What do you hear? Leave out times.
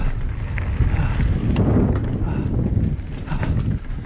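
Wind buffeting the microphone of a camera moving fast along a dirt singletrack, with the rattle and scattered sharp clicks of bike tyres over loose dirt and stones.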